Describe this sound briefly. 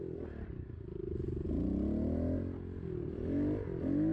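Pit bike engine revving hard under load, its pitch climbing and dropping over and over as the rider rolls on and off the throttle and shifts while riding a dirt track.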